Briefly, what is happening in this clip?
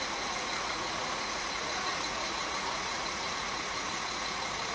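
Single-deck bus's rear-mounted diesel engine idling steadily at the stop, a low drone with a steady high whine over it.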